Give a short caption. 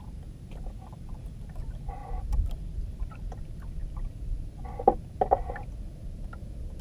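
Water lapping against the hull of a small outrigger banka over a low wind rumble.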